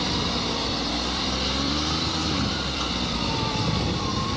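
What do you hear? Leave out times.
Diesel engine of a John Deere farm tractor running under load as it pulls a loaded trailer through a muddy field. The engine speed rises and falls now and then.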